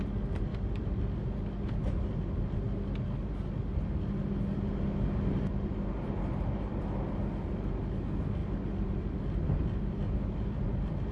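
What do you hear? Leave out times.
Steady running noise of a train heard from inside the passenger carriage: a constant low hum under an even rumble, with a few light clicks.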